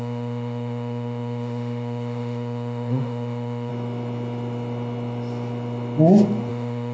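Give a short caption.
A steady low hum, like electrical mains hum.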